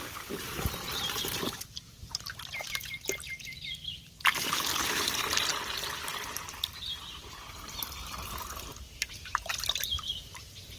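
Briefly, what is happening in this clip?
Rice-washing water being poured from a bowl through a plastic funnel into a plastic drinking-water bottle, trickling and splashing in the funnel.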